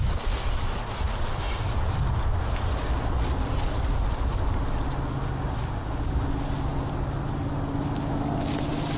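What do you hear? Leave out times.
Hands digging into loose garden soil and working a Swiss chard plant free by its root ball: rustling leaves, soil scraping and crumbling, and scattered sharp clicks.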